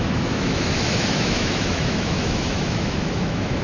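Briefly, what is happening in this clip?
Steady road and wind noise from a moving car, a low rumble of tyres on asphalt under a constant rush.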